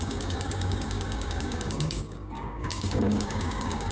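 Gas stove burner's electric igniter clicking rapidly and evenly while the burner is lit, the clicking breaking off briefly about two seconds in and starting again. A soft low thump comes at the start and another about three seconds in.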